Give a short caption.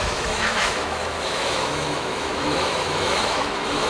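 Cake Kalk electric motocross bike's electric motor running steadily under power as the bike is spun round in a tight circle (a death spin).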